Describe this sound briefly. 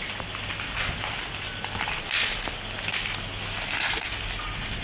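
Clear plastic shrink wrap being peeled and pulled off a phone's cardboard box by hand. The film rustles and crinkles, with a few sharp crackles.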